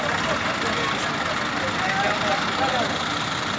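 Diesel engines of mobile hydraulic cranes running steadily while holding a lifted load, with voices in the background.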